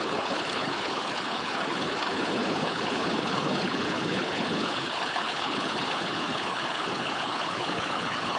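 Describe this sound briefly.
Shallow river water rushing over rocks, a steady hiss.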